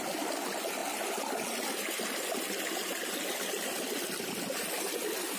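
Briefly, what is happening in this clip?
Shallow rocky stream rushing and splashing over and between stones, a steady loud wash of water.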